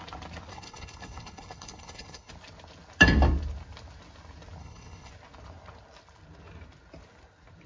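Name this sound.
frying pan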